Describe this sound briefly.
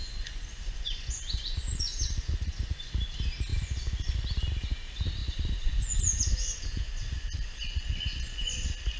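Small garden birds chirping and trilling in short, scattered calls, played through a laptop's speakers from a bird-feeder video, over a steady low rumble.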